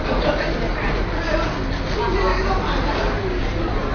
Ren Min Rd.Shanghai - walking in the Street
Roadside Market, Indoor market, Binaural recordings, Zoom H6+ Soundman OKM II